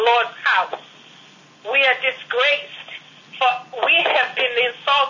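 Speech over a telephone line, thin and cut off in the highs, with a pause of about a second around one and a half seconds in.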